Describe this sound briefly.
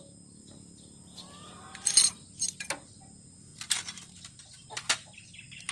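Scattered metal clanks and knocks from hands handling the water hopper and tank of a Kubota ER65 diesel engine.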